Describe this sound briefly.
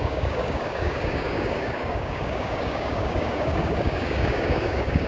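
Sea waves washing, with wind buffeting the microphone in an uneven low rumble.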